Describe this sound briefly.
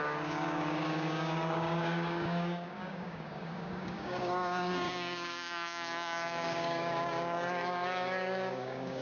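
Engines of several historic single-seater formula racing cars passing at racing speed, their notes overlapping and rising and falling through gear changes.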